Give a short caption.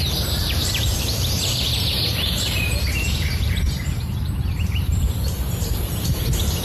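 Outdoor park ambience: a steady low rumble.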